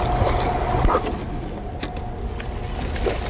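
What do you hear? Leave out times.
Steady low rush of spillway water and wind around a kayak.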